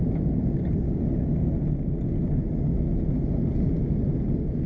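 Steady low cabin rumble of an Airbus A330-243 in flight, heard from a window seat: engine and airflow noise from its Rolls-Royce Trent 700 engines, even throughout with no distinct events.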